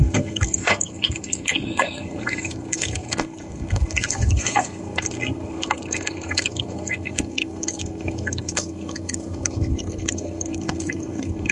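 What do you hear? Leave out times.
Water lapping and trickling around a small wooden outrigger boat, with scattered light clicks and knocks as a squid handline is hauled in by hand, over a faint steady hum.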